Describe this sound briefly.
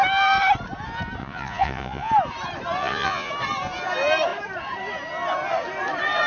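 Spectators' voices in the stands, several overlapping at once, many of them raised and high-pitched, with no pause through the whole stretch.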